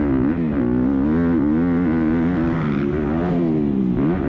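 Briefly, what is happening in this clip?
Motocross dirt bike engine revving hard and constantly rising and falling in pitch as the throttle is opened and closed and the gears change through jumps and corners, heard from on the bike.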